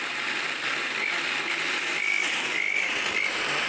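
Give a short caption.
Preethi mixer grinder running at speed, grinding soaked urad dal and water into smooth batter in its stainless steel jar, with a few short high chirps over the motor noise.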